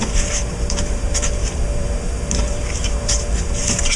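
Light, irregular scratchy rustles of twine being pulled and rubbed against cardstock as it is wrapped and tied around a scrapbook page, over a steady low background hum.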